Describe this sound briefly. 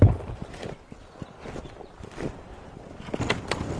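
Footsteps crunching through dry leaf litter and brush, with twigs snapping and branches scraping past. The steps are irregular, with a few louder knocks and bumps along the way.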